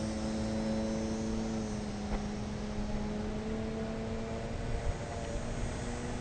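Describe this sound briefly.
Electric motor and propeller of a TechOne Air Titan RC plane flying at a distance.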